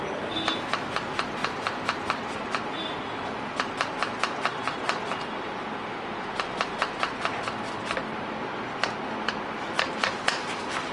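Kitchen knife chopping a tomato and then a red onion on a plastic cutting board: runs of sharp taps, about four a second, broken by short pauses, over steady background noise.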